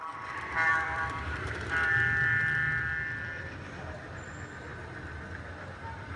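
Model diesel locomotive's sound system blowing its multi-tone horn: a short blast about half a second in, then a longer one, over the low rumble of the model train running on the track.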